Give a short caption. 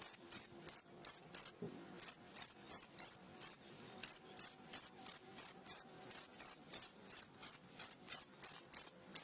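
Cricket chirping.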